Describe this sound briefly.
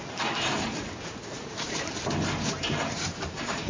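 Siberian husky puppies pawing at a wire-mesh crate while an adult husky noses at them through it: irregular scratching and rattling on the wire, with some dog noises.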